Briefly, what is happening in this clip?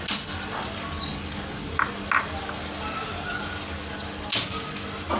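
A hard, heavy object striking a cooked mutton marrow bone (nalli) on a stone floor to crack it open.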